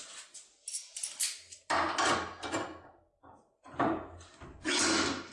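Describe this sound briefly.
Irregular metallic knocks and clatter as a lock cylinder clamped in a steel bench vise is handled and shifted, with an impression tool in its keyway. The clatter comes in clusters.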